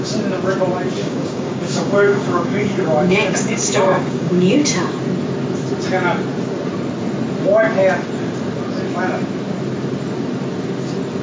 conspiracy ramblings from a fellow commuter on the train